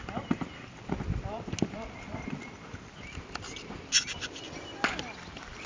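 A horse's hoofbeats on sand arena footing, mixed with short fragments of a person's voice.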